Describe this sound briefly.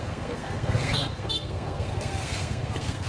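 Dense motor-scooter traffic running steadily, with occasional horn toots and the voices of people in the street.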